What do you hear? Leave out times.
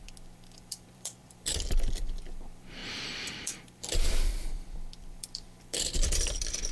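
Small plastic Lego pieces clicking and snapping together in the hands, with sharp clicks scattered throughout and a few longer clatters of loose plates being pushed through a pile.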